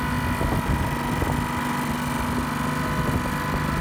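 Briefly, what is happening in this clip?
Small outboard motor running steadily as it drives a wooden dinghy through the water.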